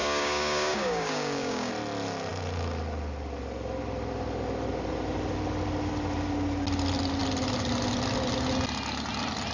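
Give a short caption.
Pro stock 4x4 pickup's engine at high revs under full load, pulling a sled, its pitch wavering as it works.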